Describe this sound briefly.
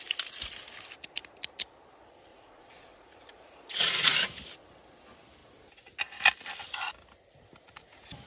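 Aluminium foil trays scraping and crinkling across a smoker's metal grate.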